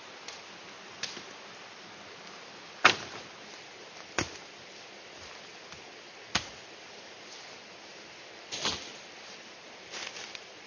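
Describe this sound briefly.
Machete chopping into a wooden branch.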